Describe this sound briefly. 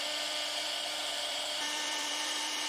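Spindle of a 1325 CNC wood router carving a relief into a wooden board.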